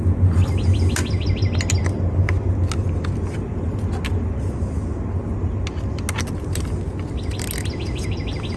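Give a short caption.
Socket ratchet clicking in short quick runs, with sharp metal clinks of tools on the battery terminal bolts as the old terminals are loosened. A steady low hum and bird chirps sit underneath.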